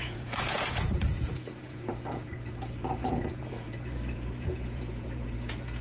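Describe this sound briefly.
Clinks and knocks of a slow cooker's pot and lid being set into place.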